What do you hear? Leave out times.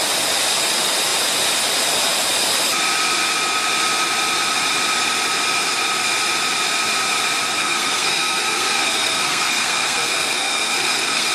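F-35A Lightning II's Pratt & Whitney F135 turbofan running at idle, kept running while the jet is refuelled: a steady rushing noise with several high whining tones on top. The whine shifts in pitch and strength a few times.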